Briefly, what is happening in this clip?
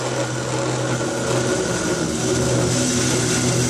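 Circular cold saw cutting through 3-inch DOM mild steel driveshaft tubing: a steady motor hum under the continuous sound of the blade cutting the metal.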